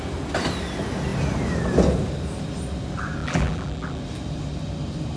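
Sliding doors of a Kawasaki C151 metro train closing: a click, a falling whine as the doors slide, then a loud thud as they shut, with further knocks afterwards, over the train's steady low hum.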